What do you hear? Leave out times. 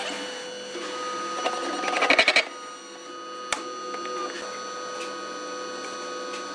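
Bearing press in a machine shop running with a steady whine.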